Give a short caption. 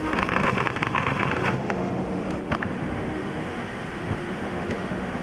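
Helicopter passing overhead and moving away, its rotor noise fading to a distant rumble.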